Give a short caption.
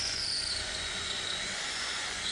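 Cordless drill boring a connector hole through hardwood with a stop-collared bit in a Festool drilling guide, with a Festool CT 36 dust extractor running and pulling chips through the guide's hose.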